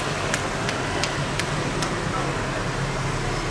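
Steady street traffic noise with a low hum. In the first half, light sharp clicks come about two a second from the massage work, then stop.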